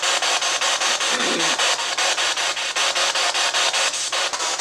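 SB7 spirit box sweeping through radio stations: static hiss chopped in a rapid, even rhythm, with a brief snatch of voice about one and a half seconds in.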